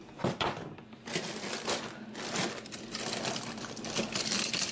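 Handling noise: rustling and crinkling as things are handled and moved, with two sharp knocks about half a second in.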